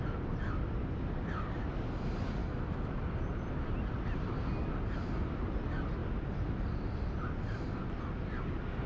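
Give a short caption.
Steady wind rumble on the microphone, with a few faint, short bird chirps scattered through.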